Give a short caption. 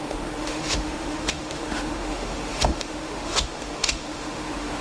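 Carving knife slicing chips off a small wood block by hand.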